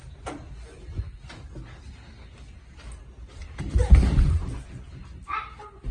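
A loud, low thump with a short rumble about four seconds in, after a few lighter knocks and scuffs.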